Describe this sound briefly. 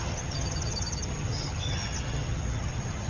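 Outdoor field-edge background: a steady low rumble and hiss with a faint, steady high-pitched tone.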